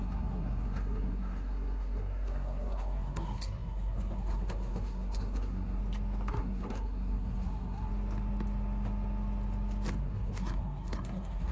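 A fishing boat's engine running steadily with a low hum, with scattered knocks and clicks over it.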